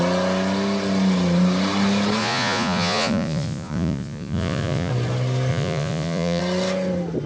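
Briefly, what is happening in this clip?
Off-road 4x4 SUV engines revving hard under load as they climb steep dirt slopes, the pitch rising and falling again and again as the throttle is worked.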